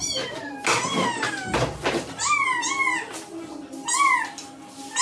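A cat meowing repeatedly: about five meows, each rising and then falling in pitch. A sharp knock about half a second in is the loudest sound.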